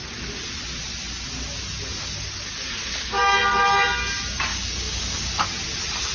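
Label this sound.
car horn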